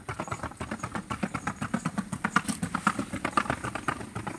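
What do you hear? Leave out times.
Hooves of a ridden two-and-a-half-year-old colt clip-clopping steadily on an asphalt road.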